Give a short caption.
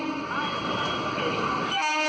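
WAP4 electric locomotive's horn sounding three long blasts as the Jan Shatabdi Express runs through the station without stopping.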